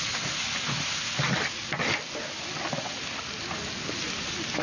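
Onions and ground spices frying in hot coconut oil, sizzling steadily, with a few short scrapes of the stirring spoon in the pan.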